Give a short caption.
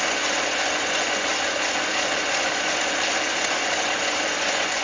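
Elna Stella TSP electric sewing machine running steadily, its motor and needle mechanism stitching zigzag and decorative stitches through fabric.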